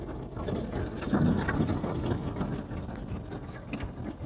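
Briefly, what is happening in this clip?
Cabin noise of a vehicle driving over a rough dirt and gravel road: a steady rumble with a few knocks and rattles as it bumps along.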